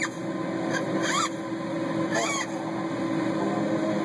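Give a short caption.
Dog whining.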